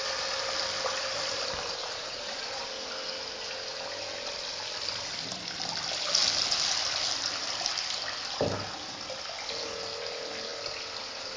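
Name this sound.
bathtub faucet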